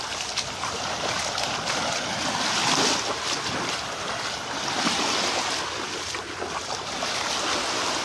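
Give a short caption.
Small waves washing onto a sandy beach from a calm sea.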